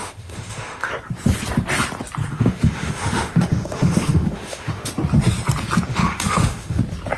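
A golden retriever puppy and a husky wrestling and scrambling on a rug: irregular scuffling and thumps of paws and bodies, with small dog noises. It gets busier about a second in.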